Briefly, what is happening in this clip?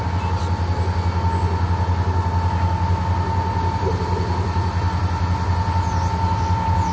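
An approaching diesel locomotive, a Chicago & North Western EMD SD50 with its 16-cylinder engine working under throttle, giving a steady, low, pulsing rumble with a thin steady tone above it.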